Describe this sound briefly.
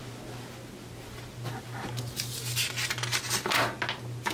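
Paper handling.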